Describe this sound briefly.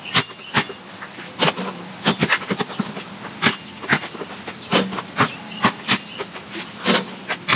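Basketball bouncing on a paved driveway.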